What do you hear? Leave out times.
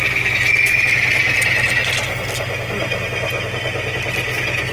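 Diesel engine sound from a model railroad locomotive's sound decoder, running as the switcher moves cars, its pitch rising and falling with a steady low hum underneath.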